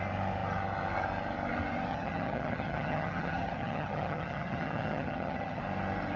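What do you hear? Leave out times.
Two tractors' diesel engines, a red Mahindra 555 DI and a blue tractor, running flat out under heavy load as they pull against each other in a tug-of-war, a steady loud drone.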